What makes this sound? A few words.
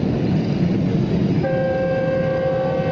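train horn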